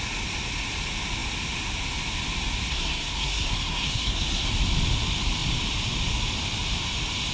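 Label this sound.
dam spillway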